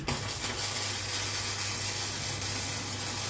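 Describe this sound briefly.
Electric arc welding on steel.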